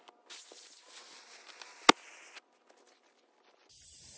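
Proof-test shot of a homemade .40 calibre black-powder pistol barrel loaded with a double charge of FFFg powder and two balls: a fuse hisses for about two seconds, then a single sharp bang about two seconds in. Near the end comes a loud, steady, high hiss.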